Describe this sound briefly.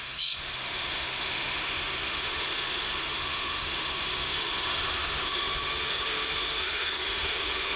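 A sport motorcycle's engine running steadily at highway speed, heard from an onboard camera with wind noise on the microphone.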